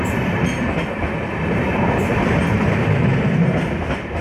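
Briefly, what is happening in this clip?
Indian Railways express passenger coaches running past close alongside on the next track: a steady, loud rumble of wheels on rails that goes on without a break.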